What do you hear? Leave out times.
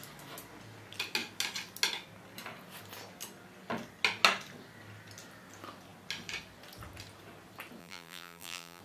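Chopsticks clicking and scraping against dishes while picking up noodles.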